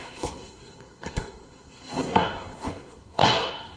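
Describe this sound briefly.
Hands working on an Audi RS4 B7 gear knob and its leather shift boot: plastic parts click and knock, and the leather rustles and scrapes in short rushes.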